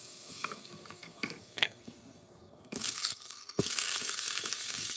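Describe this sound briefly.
Food sizzling and frying in hot oil in a non-stick wok, stirred with a spatula, heard in several stretches broken by cuts.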